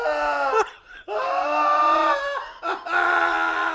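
A man's hysterical laughter: three long, high-pitched held cries with short breaks between them.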